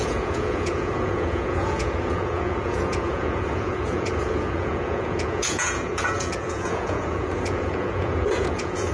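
Wire balloon whisk beating liquid batter in a stainless steel bowl, with light clicks of wire against metal over a steady background rumble. There is a sharper metal clatter of steel bowls about five and a half seconds in and again near the end.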